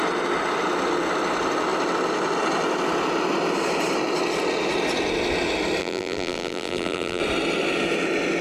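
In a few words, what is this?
RC truck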